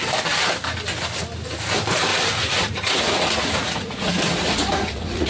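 Clear plastic and bubble wrap crinkling and rustling in repeated bursts as hands pull it aside on a taped cardboard parcel.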